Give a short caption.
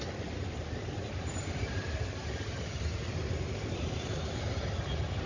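Congested city road traffic: motorcycle and car engines running close by in slow-moving traffic, a steady low rumble.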